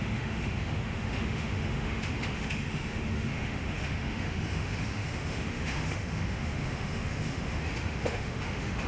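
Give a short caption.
Loud, steady clattering machine noise of an automated metalworking production cell, where a SCARA robot and conveyors handle metal parts, with scattered sharp clicks and knocks.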